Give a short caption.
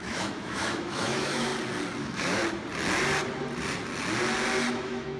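Carolina Crusher monster truck's supercharged V8 engine revving hard, its pitch rising and falling over and over as the throttle is opened and lifted.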